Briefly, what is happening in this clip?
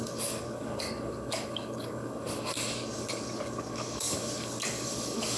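A person chewing close to a phone's microphone.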